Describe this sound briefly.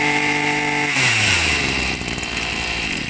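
Small two-stroke engine of a Maruyama 23cc brush cutter idling.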